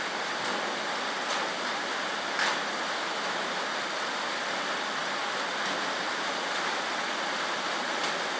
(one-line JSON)
{"title": "Claremont, CA, USA - Horse barn shelter during rainstorm Claremont foothills", "date": "2015-01-11 11:24:00", "description": "Horse barn shelter during rainstorm Claremont foothills. Recorded in mono with an iphone using the Røde app.", "latitude": "34.14", "longitude": "-117.72", "altitude": "471", "timezone": "America/Los_Angeles"}